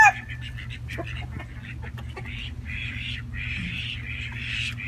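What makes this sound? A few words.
rooster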